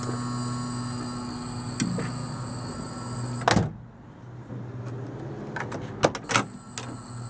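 1969 Corvette's door warning buzzer, worked by the horn/buzzer relay, sounding with a steady buzz now that the new relay is in. It cuts off with a sharp click about halfway through, and after a couple more clicks it starts buzzing again near the end.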